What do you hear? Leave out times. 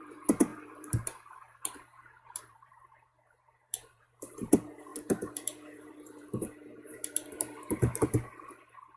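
Scattered clicks of a computer mouse and keyboard, about a dozen at irregular intervals, while drawing in Blender.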